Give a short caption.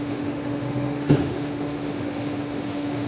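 A steady hum.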